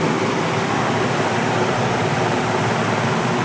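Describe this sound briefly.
Steady, even rushing of water in a fish tank, the sound of the aquarium's water circulation and aeration.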